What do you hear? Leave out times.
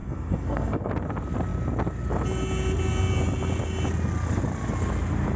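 Riding inside a moving auto-rickshaw: engine and road noise with a steady low rumble, wind buffeting the microphone, and occasional knocks from the ride.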